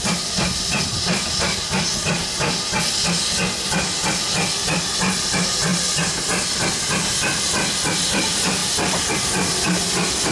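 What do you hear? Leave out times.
GWR Grange-class 4-6-0 steam locomotive No. 6880 Betton Grange working past with hissing steam and an even, rhythmic beat of exhaust chuffs.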